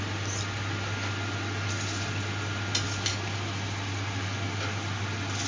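Salted water with whole spices boiling in a steel pot on a gas burner, a steady hiss with a low hum under it. Near the end, washed rice is tipped into the boiling water with a cluster of clicks and splashes.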